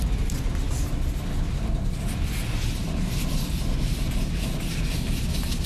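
Hand rubbing across a whiteboard's surface at stubborn dry-erase marker residue: a scratchy rubbing that picks up about one and a half seconds in, over a low rumble from handling the phone.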